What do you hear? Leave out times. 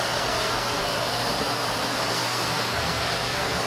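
Vacuum cleaner running steadily: a constant low motor hum under an even rush of air.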